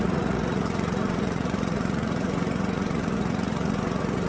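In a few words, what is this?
lawnmower engine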